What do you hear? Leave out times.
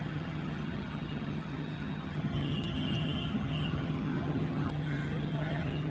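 Loud outdoor background noise of road traffic with indistinct voices.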